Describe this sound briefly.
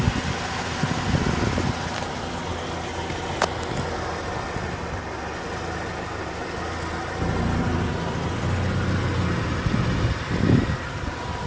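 Mazda RX-8's two-rotor Renesis rotary engine idling steadily, with a faint steady whine above it.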